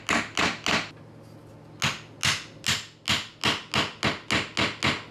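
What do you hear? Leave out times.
Hammer striking wood again and again, driving glued oak dowels into a birch jig.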